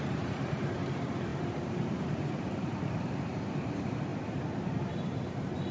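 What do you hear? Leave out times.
Steady street traffic noise: a low rumble of idling and passing vehicle engines, with faint engine hum coming and going and a steady high hiss.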